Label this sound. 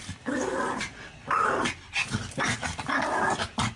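dog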